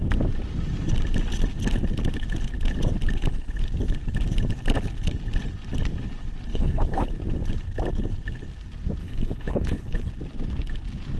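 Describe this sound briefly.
Mountain bike ridden fast down a dirt singletrack: a loud, steady rumble of wind on the microphone and tyres on dirt, with frequent sharp knocks and rattles from the bike over bumps.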